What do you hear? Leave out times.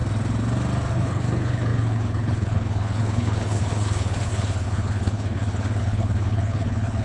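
ATV engine running steadily while riding along a dirt trail, with a deep, even drone.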